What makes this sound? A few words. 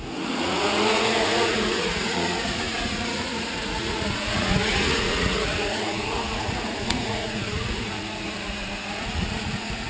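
quadcopter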